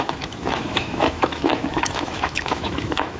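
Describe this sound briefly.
Mouth sounds of a person eating raw octopus tentacles.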